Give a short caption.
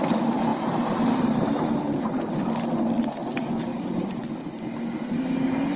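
BMW E46's 2.8-litre straight-six revving up and falling back over and over as the car drifts on gravel, with the tyres spinning on loose stones.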